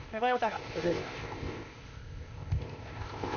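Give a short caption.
Small waves washing up on a sandy shore in a steady rush, with wind buffeting the microphone.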